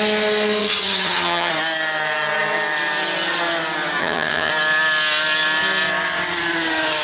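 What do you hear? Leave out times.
Vintage racing go-karts' two-stroke engines running at high revs, several at once.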